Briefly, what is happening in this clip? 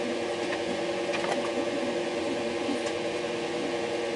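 A steady, unchanging hum made of several fixed tones, with a few faint light clicks of metal parts being handled.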